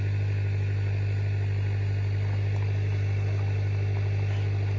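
Steady low hum of a running engine, even in level throughout.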